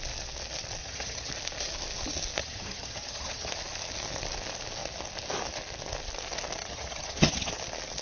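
Vegetable stir-fry sizzling steadily in an aluminium tray over a charcoal shichirin grill, hot enough to be scorching. There are a few light clicks, and one sharp tap near the end.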